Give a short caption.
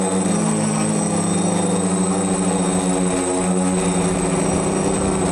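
DJI F450 quadcopter's four electric motors and 10x5 propellers running with a steady buzzing drone, heard from the camera mounted on its frame.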